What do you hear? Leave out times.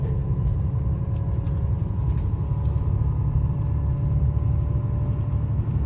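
Road vehicle driving along.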